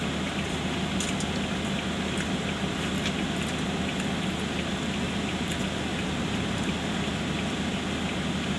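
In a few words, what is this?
eating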